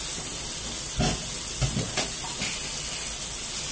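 Frying pan of softened onion, peppers and tomato slices sizzling gently and steadily over low heat, with a few soft knocks about one and two seconds in.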